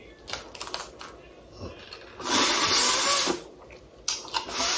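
Boiled crawfish being cracked and peeled by hand close to the microphone: a few sharp shell clicks, then a longer hissy stretch of wet shell and meat noise about two and a half seconds in, and more cracks and short noisy bursts near the end.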